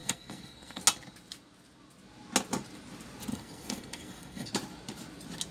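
Irregular sharp clicks and knocks of hands and a tool handling the plastic lid and body of a Hanabishi rice cooker. The loudest knock comes right at the start, and the sounds ease off for a moment around one and a half seconds in.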